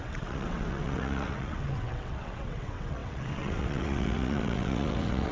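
A motor vehicle's engine running steadily, getting louder about three seconds in.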